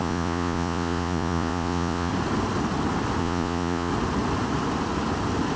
Creek Koprivnica concrete man-made waterfall. Recorded with Zoom H2n (MS, on a tripod) from close, directly towards the waterfall.